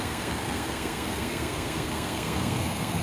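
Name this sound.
horse hooves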